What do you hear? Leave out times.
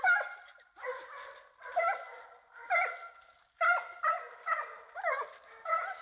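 Pack of boar-hunting hounds baying, giving tongue as they work a wild boar out of its cover.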